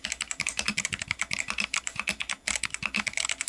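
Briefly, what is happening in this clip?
Typing on a VortexSeries GT6 hot-swap mechanical keyboard with Otemu switches, a fast stream of key clicks and clacks.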